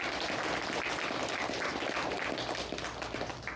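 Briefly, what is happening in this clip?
A roomful of young children clapping.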